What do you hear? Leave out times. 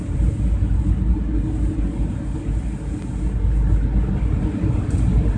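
Airbus A320-200 cabin noise in flight: a steady low rumble of engines and airflow heard from a window seat, with a faint steady hum.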